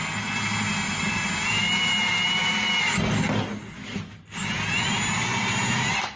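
Cordless drill with a 3/8-inch bit boring through half-inch PVC pipe: the motor whines steadily, breaks off with a loud knock about three seconds in, then runs again for about two seconds and stops abruptly. A short sharp knock comes near the end.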